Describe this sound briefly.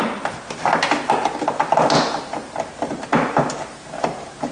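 Hands and tools working in a car trunk: irregular knocks, clicks and rustles as the taillight's mounting nuts are snugged up and the carpeted trunk side trim is pressed back into place.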